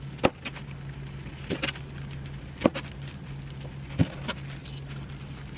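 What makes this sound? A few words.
kitchen utensils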